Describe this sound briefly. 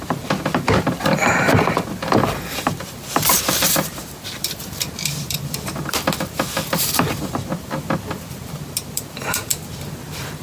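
Scattered small clicks, taps and scrapes of hands fitting an aftermarket fog lamp into its plastic bumper bracket.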